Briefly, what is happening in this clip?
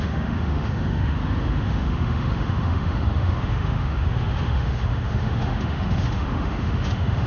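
Steady low rumble of road traffic, with a few faint light clicks over it.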